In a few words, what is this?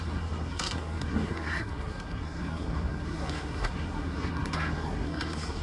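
boat engine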